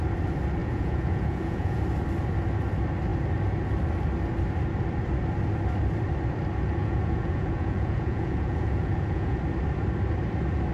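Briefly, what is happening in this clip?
Diesel engine of a JR Hokkaido KiHa 261 series 5000-subseries railcar, recorded aboard the car, droning steadily at an unchanging pitch with a heavy low rumble.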